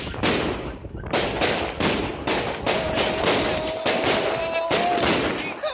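Multi-shot fireworks cake firing aerial shells in rapid succession, each shot a sharp bang, roughly two a second.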